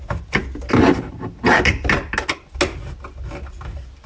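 Hand screwdriver tightening a wood screw into the wooden back wall of a sink cabinet, a run of irregular scraping and clicking strokes.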